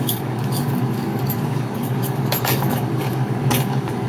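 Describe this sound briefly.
A kitchen knife slicing a cucumber on a plastic cutting board. A few scattered clicks come first.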